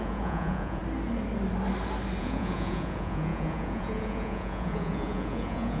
Marengo – SNCF, Toulouse, France - SNCF station
station, train, street, road, car, people
Occitanie, France métropolitaine, France, 5 November, 15:30